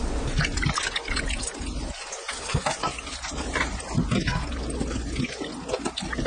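Raw shrimp being swished by a gloved hand in a stainless steel bowl of salted water: soft, irregular splashing and dripping.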